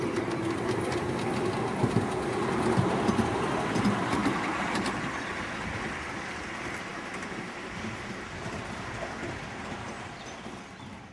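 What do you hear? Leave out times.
Live-steam miniature model of the LMS Coronation-class locomotive Duchess of Sutherland.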